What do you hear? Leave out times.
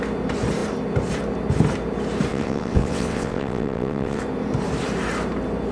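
Mixing spoon stirring a thick chocolate, peanut butter and oatmeal mixture in a plastic bowl: repeated soft scraping, squishing strokes, with a couple of light knocks of the spoon, over a steady low hum.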